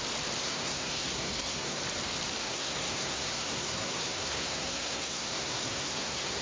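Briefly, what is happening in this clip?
Falling water pattering steadily onto stone and wet ground: rain and waterfall spray coming down over the ruins, an even hiss with no break or change.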